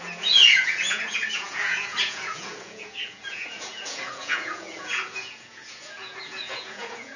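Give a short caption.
Several Ayam Cemani chickens clucking and calling over one another.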